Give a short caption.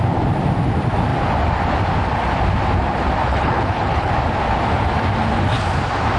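Steady tyre roar and wind rush from a 2002 Audi S4 driving at speed, picked up by a camera mounted low on the car's body beside the wheel.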